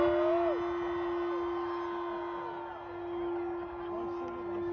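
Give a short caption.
Ship's horn sounding one long continuous blast.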